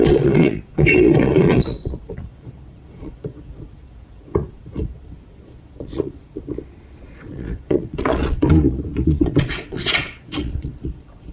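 Handling noise as a hand gripper is fitted into a steel-rod load-testing rig: rubbing and scattered light clicks and knocks, with a short metallic clink about one and a half seconds in and a denser patch of rattling and rubbing from about seven and a half seconds in.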